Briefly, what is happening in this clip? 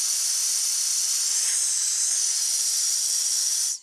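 Compressed-air blow gun hissing into the valve opening of an empty propane cylinder to purge residual propane gas.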